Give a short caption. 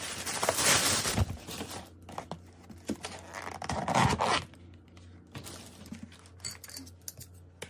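Crunchy food being bitten and chewed close to the microphone.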